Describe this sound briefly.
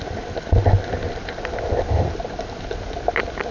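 Underwater sound heard through a camera in the sea: a steady hiss with scattered sharp clicks and crackles, and a few muffled thumps.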